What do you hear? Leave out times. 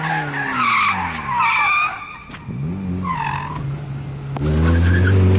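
Renault Clio rally car driven hard on tarmac: the engine revs rise and fall through gear changes and lifts.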